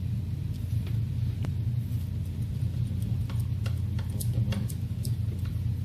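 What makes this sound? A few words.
screwdriver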